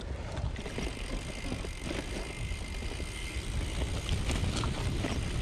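Gravel bike ridden along a rough, sandy off-road trail: steady wind rush on the action camera's microphone over the rolling noise of the tyres, with a few light clicks and rattles.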